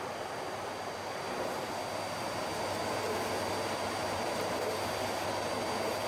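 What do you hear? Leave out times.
Bagged cylinder vacuum cleaner running steadily, with a high motor whine over the rush of suction, as the floor head is pushed back and forth over carpet.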